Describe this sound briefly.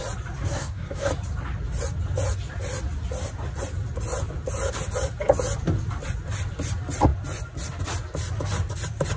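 Charcoal and fingertips rubbing and stroking across drawing paper.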